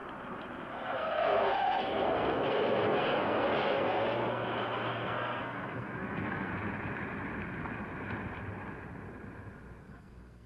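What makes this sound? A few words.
dog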